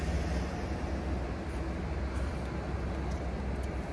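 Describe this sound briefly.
Steady low rumble inside a parked car's cabin with the engine idling, with a few faint ticks.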